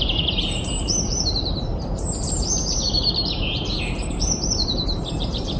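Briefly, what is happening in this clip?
Small songbirds singing.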